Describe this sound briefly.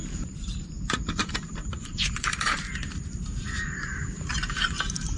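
Spoon clicking and scraping against an orange camping bowl while someone eats, in irregular sharp clicks and short scrapes. A steady high-pitched tone and a low rumble run underneath.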